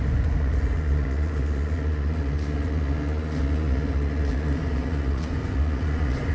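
Mercedes-Benz MB180 motorhome's diesel engine running steadily while the van drives along, heard from inside the cab with road noise.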